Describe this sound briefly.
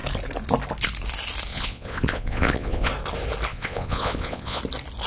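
Close-miked chewing with frequent crunches and crackles: a person eating crispy fried chicken.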